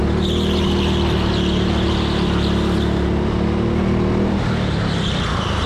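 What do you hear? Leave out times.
Go-kart motor running hard on a lap, heard onboard as a steady drone whose pitch drops briefly a few times as the kart eases off for corners.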